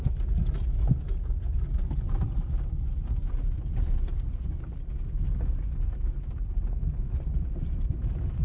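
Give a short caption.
Inside a Lada Samara's cabin on a rough, broken dirt track: steady low engine and road rumble with a constant scatter of knocks and rattles from the suspension and body jolting over the bumps.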